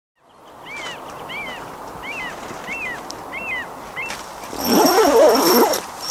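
A small bird gives a quick high two-part chirp six times, about every 0.7 s. Then, about five seconds in, a black grouse's bubbling, wavering coo swells up loud for about a second over faint marsh ambience.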